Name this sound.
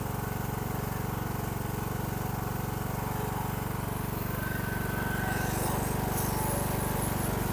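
lawn mower engine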